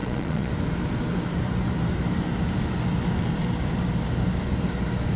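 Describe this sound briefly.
Steady low outdoor rumble.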